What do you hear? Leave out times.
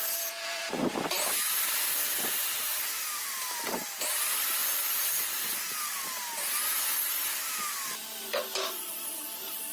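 Power woodworking machines cutting pine: a motor runs with a steady hum, broken several times by loud, short bursts of cutting as the tool bites into the wood. In the later part come a few falling sweeps and some sharp clicks and knocks.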